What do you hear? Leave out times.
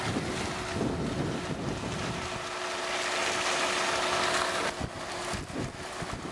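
Concrete pump truck's diesel engine running steadily during a wall pour: a constant hum over a broad rush of noise.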